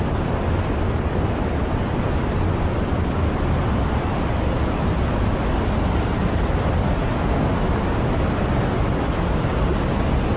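Fast-flowing mountain river rushing over rocks, a steady, unbroken wash of water noise.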